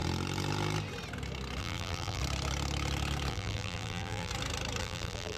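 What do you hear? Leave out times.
Diesel engines of a Swaraj 744 FE and a New Holland 3630 Super tractor running hard under full load as they pull against each other, hitched back to back.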